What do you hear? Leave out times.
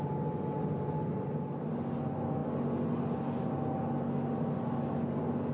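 Passenger ferry running underway.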